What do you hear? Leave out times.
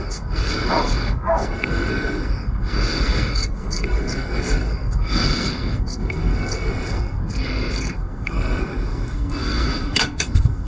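Scissors snipping through carpet trim in a run of short crisp cuts.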